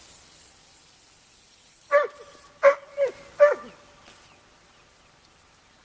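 An animal barking: four short, loud barks in quick succession about two seconds in, each dropping in pitch at its end.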